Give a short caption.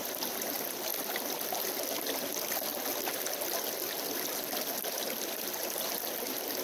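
Shallow creek running steadily over rocks and gravel, an even babble with no breaks.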